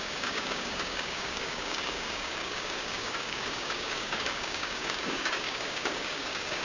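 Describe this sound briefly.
Steady rain falling: an even hiss with individual drops ticking sharply here and there.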